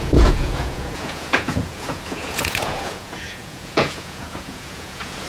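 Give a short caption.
A few soft thumps and clicks.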